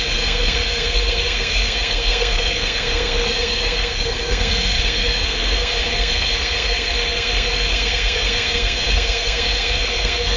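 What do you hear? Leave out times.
Motorcycle riding at steady speed on the open road: a steady engine and road drone under heavy wind rumble on the microphone.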